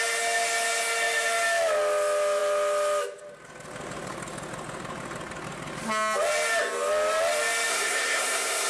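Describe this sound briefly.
Steam locomotive chime whistle sounding a chord of several tones in two long blasts.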